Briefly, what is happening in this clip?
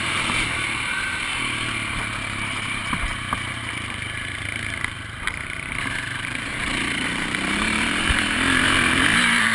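KTM dirt bike engine running under changing throttle, revving up in rises along a rough trail, with wind rushing over the microphone and a few sharp knocks from the bike hitting bumps.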